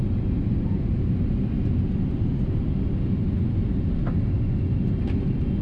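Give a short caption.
Airliner cabin noise on the landing approach: a steady low rumble of the jet engines and rushing air, with a faint steady hum above it.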